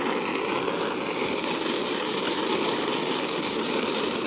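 Terry-cloth towel rubbed quickly back and forth over a steel compressor rotor: a run of faint swishing strokes, about four a second, starting about one and a half seconds in. A steady background hum runs underneath.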